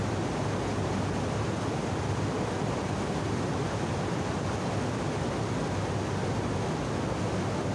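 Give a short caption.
A fast mountain stream rushing over boulders in shallow rapids, a loud steady wash of white water.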